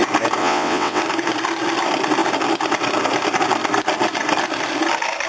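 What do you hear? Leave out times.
Old Oster electric ice crusher running and crunching ice cubes into crushed ice: a dense, continuous stream of cracks and crunches.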